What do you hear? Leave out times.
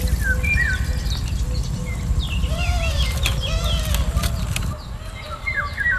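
Hands digging into a waterlogged crab hole in paddy mud.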